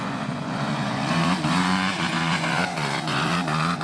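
Dirt bike engine revving hard under throttle, its pitch climbing about a second in and then rising and falling as the rider works the throttle.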